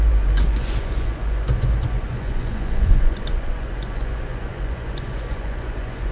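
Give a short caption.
Computer mouse clicks and a few keystrokes on a computer keyboard, coming in small scattered groups over a low steady hum.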